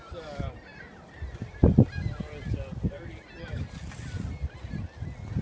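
Geese honking now and then, with a single thump about one and a half seconds in.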